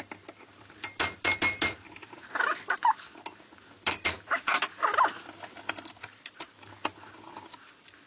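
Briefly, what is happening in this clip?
Sharp metallic clicks and knocks in short clusters, some with a brief ring, as the screws holding a seized alternator's rear cover are worked loose with an impact driver and the metal parts are handled.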